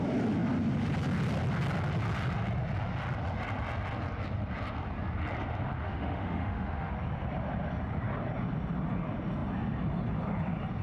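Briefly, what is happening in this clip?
F-16 Fighting Falcon (Block 52, Pratt & Whitney F100 turbofan) taking off and climbing away in afterburner.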